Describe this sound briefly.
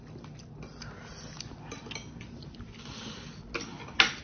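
A person eating close to the microphone: chewing and biting, with frequent small clicks of utensils against dishes.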